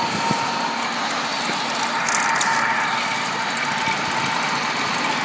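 Steady, faint outdoor background noise: an even hiss with a faint constant tone running through it.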